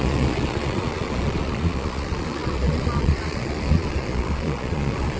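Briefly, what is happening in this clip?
Wind buffeting the microphone in low, uneven gusts, over the steady wash of ocean surf breaking on the shore.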